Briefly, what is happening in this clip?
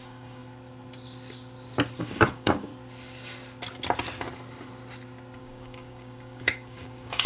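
A thin metal RF shield can being pried and worked off a small circuit board with a pick tool: scattered clicks, scrapes and small metallic snaps, with two brief high squeaks.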